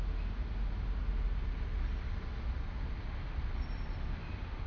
辛亥一號公園, Taipei City - in the Park
Traffic Sound, in the park
Taipei City, Taiwan, 3 July 2015, 19:46